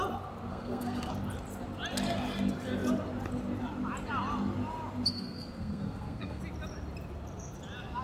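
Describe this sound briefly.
Football thumping as it is kicked and bounces on a hard outdoor court, in scattered sharp knocks.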